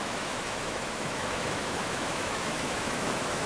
Leamington, ON, Canada - Point Pelee
Recorded at the southernmost tip of mainland Canada. Because of currents in the area, waves approach from both sides, though moreso from the west (right).
Zoom H6 w/ MS stereo mic head.
Ontario, Canada, 21 May 2022, ~14:00